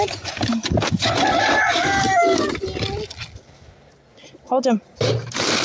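A rooster crowing once: a short opening note, then a long drawn-out call lasting about two seconds.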